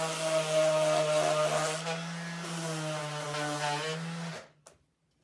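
DeWalt random orbit sander running on a wooden board: a steady motor whine with the hiss of sandpaper on wood. It spins up at the start and switches off near the end.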